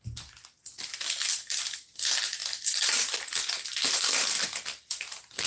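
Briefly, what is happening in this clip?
Foil wrapper of a baseball card pack crinkling as it is torn open and handled.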